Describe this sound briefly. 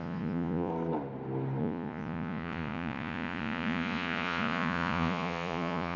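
Cars passing at speed on a race track. A Porsche 911's flat-six engine runs hard, its note rising as it accelerates away.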